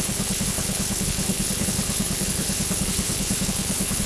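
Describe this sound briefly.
Steady low buzz and hiss from a blank, unrecorded stretch of videotape playing back as static, with a thin high whine over it.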